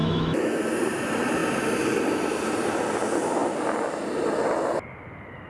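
Jet engines of a Tu-22M3 bomber, its twin NK-25 turbofans. It opens with a brief steady cockpit hum, then the loud jet noise of the bomber flying past. About four and a half seconds in, this cuts to a much quieter, distant jet whine with a thin steady high tone as a bomber comes in on approach with its gear down.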